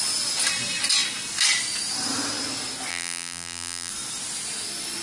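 Two sharp knocks about half a second apart, about a second in, as hands work the black steel frame of a roller heat press machine, over a steady hiss.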